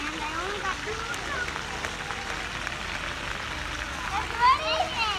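Children's voices and calls over a steady wash of splashing water, with one louder high child's call about four and a half seconds in.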